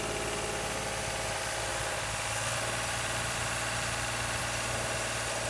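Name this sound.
trencher engine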